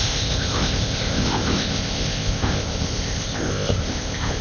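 Steady, faint outdoor background noise: an even hiss over a low rumble with a faint constant hum, and no distinct events.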